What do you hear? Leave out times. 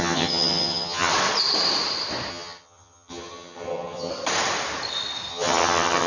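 Doubles badminton rally in an echoing hall: sharp racket strikes on the shuttlecock with long ringing reverberation, and high squeaks from shoes on the court floor.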